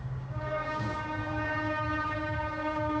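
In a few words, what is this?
tone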